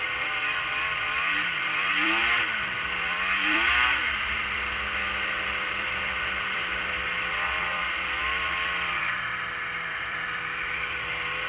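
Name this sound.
snowmobile engine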